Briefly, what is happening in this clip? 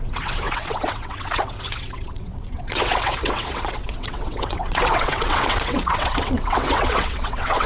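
Water splashing and trickling in irregular bursts.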